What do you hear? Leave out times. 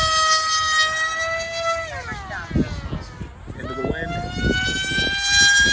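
FMS Flash 850mm pusher-prop RC jet in flight: its brushless electric motor and propeller give a high, siren-like whine that swells and sags in pitch with throttle.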